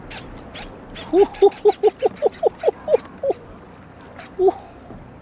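A man laughing hard in a quick run of short bursts, about five a second, then a single shout of "woo" near the end.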